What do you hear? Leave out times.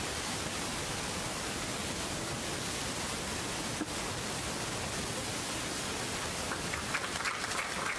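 Loud, steady hiss across the whole range, like static on the audio track.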